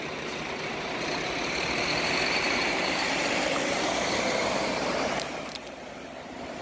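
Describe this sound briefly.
Prevost X3-45 express coach driving past close by and moving off, its diesel engine and tyres making a steady rushing noise.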